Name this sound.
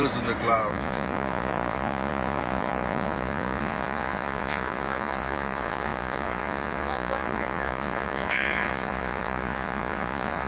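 aircraft cabin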